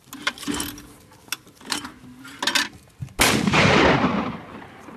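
Shotgun fire: a few fainter sharp reports, then a loud shot a little over three seconds in that rings out and dies away over about a second and a half.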